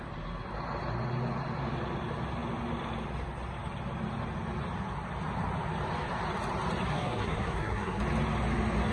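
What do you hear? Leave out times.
A fire engine's diesel engine running as the truck drives slowly past on a city street, with other traffic underneath.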